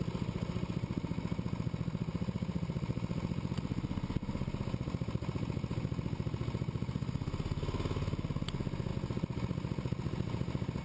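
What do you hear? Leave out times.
Go-kart engine running steadily under way on the track, heard close up from the kart, with a fast even pulse and no big rises or falls in revs.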